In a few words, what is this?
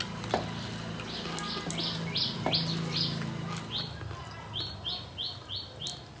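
bird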